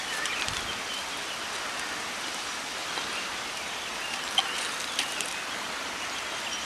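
Steady outdoor background hiss with a few faint, scattered bird chirps.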